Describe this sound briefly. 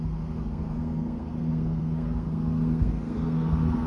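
Class 170 Turbostar diesel multiple unit approaching from a distance.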